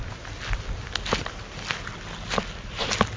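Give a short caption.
Footsteps crunching over dry leaf litter and pine needles at a steady walking pace, one crackling step after another.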